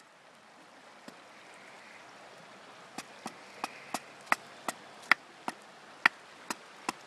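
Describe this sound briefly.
Axe blade chopping into a wooden handle blank, hewing it flat.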